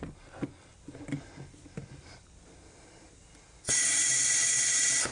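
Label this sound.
compressed air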